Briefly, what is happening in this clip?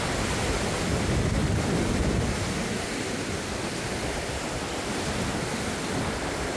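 Waterfall cascading over layered rock ledges into rough Lake Erie shore water with waves breaking, a steady rush of water with a few louder surges.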